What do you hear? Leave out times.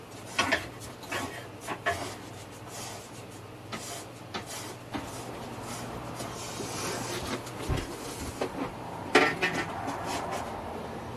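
Handling noise from a cardboard-and-foil solar cooker being set up: panels rubbing and scraping.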